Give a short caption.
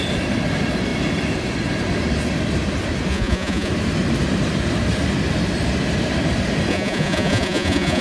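CN freight train cars rolling past on a curve: a steady rumble of wheels on rail, with high-pitched wheel flange squeal that comes and goes.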